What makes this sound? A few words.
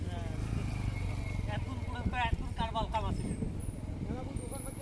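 voices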